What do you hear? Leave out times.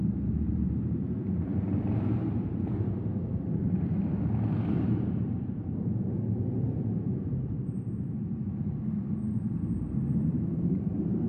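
Several motorcycle engines running together, with bikes revving up and pulling away one after another in swells.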